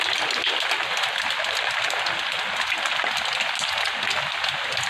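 Steady hiss of falling water on wet ground, with a few small sharp ticks.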